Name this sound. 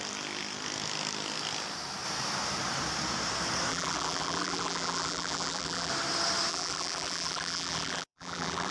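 bus traffic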